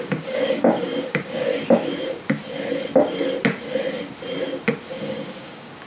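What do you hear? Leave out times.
A 1930s Stanley plane iron, clamped in a Veritas Mark II honing guide, being stroked back and forth on oiled 12-micron honing film over a granite surface plate.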